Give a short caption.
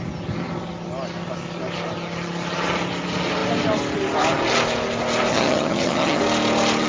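A 250cc Moki five-cylinder radial engine in a large-scale RC P-47 runs in flight, turning a four-bladed propeller.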